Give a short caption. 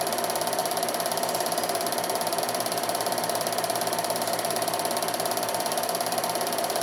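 Film projector running: a steady mechanical whir with a light rattle from the film-transport mechanism, unchanging throughout.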